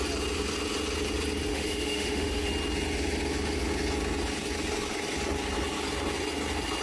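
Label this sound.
truck engine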